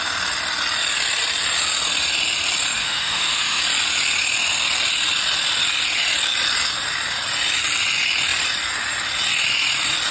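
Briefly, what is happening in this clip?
Ryobi P2900 hedge trimmer running and cutting through a shrub, its reciprocating blades buzzing steadily with small rises and dips as they bite into the branches.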